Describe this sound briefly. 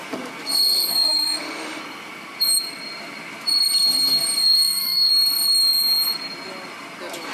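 SKD-600 electric pipe cutting and beveling machine cutting a large steel pipe. Its rotating tool ring runs with a steady machine sound, while the cutting tool squeals against the steel in high screeches.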